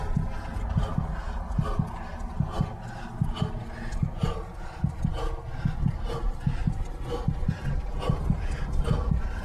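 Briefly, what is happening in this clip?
A cyclist's hard, heavy breathing while pedalling uphill, picked up close by a chest-worn lavalier mic, over a steady low rumble of wind on the microphone. Irregular clicks and knocks from the bike come through.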